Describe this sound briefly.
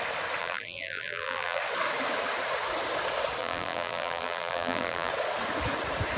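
Shallow river rushing steadily over rocks.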